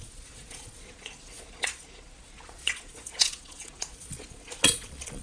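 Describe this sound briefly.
Close-up eating by hand: wet mouth smacks and chewing of rice and mutton curry, with squelches of fingers mixing rice and curry on a metal plate. Sharp clicks come irregularly, several close together at times, over a steady low hum.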